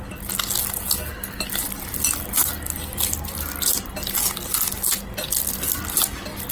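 Hand kneading soft nan dough in a glass bowl: faint sticky squishing with many small, scattered clicks against the glass.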